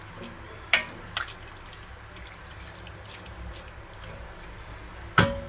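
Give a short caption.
A wooden spoon stirs a wet ragù bolognese, freshly thinned with milk, in an enamelled pot, making a steady wet squelching.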